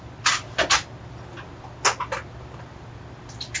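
A few short scrapes and clicks of tools being handled on a workbench, over a low steady hum.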